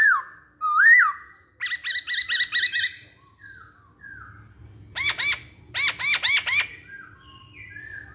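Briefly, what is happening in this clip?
Caged black-throated laughingthrush (poksay hongkong) singing: loud phrases of sliding whistled notes alternating with fast rattling runs of repeated notes, broken by short pauses.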